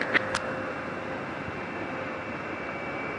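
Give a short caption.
Steady rushing noise.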